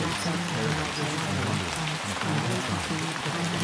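Steady rain recording with scattered drop ticks, over a low, indistinct spoken voice of subliminal affirmations that lies underneath it.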